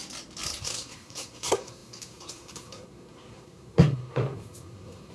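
Small items rustling and clicking as they are handled at a dresser drawer, then a loud knock about three and a half seconds in with a softer one just after.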